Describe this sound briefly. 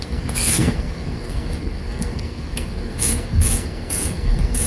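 An aerosol can of Fluid Film-type lanolin spray lubricant hissing in short spritzes onto a bare wheel hub.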